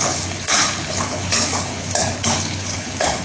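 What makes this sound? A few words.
frying food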